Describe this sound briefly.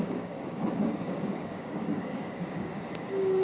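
Toei Asakusa Line subway train running through a tunnel, heard from inside the car: a steady rumble of wheels on rail with a few sharp clicks.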